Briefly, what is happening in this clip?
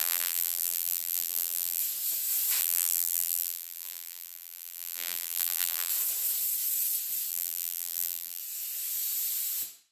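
Compressed air hissing out of an air hose, blowing dust out of a furnace filter. The hiss flutters and dips several times.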